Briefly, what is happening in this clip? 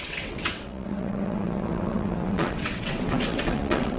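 Metal clinking and scraping as a Ford AOD transmission valve body and its separator plate and gaskets are lifted apart and handled on a metal workbench, in three spells of light knocks and clicks.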